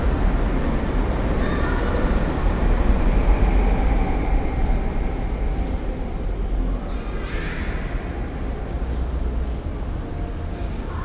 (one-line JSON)
{"title": "Xinwuri Station, Taichung City - In the station hall", "date": "2016-03-27 17:34:00", "description": "In the station hall", "latitude": "24.11", "longitude": "120.61", "altitude": "28", "timezone": "Asia/Taipei"}